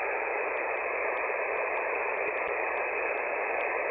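Shortwave single-sideband receiver on 14.325 MHz in the 20-metre amateur band giving steady static hiss on an open frequency. No station answers the call.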